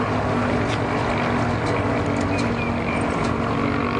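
Mercury outboard motor running steadily at low speed, pushing a center-console boat slowly through the water.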